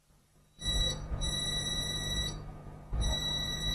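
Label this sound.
multimeter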